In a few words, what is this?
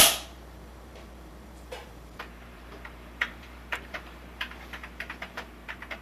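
printer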